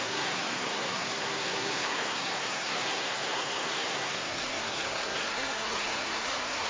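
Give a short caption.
Steady rush of a cascading waterfall, water pouring and splashing over rocks into a stream.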